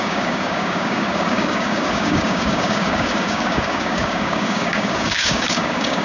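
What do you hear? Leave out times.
Colour pencil scratching on paper as yellow is shaded in, over a steady background hum.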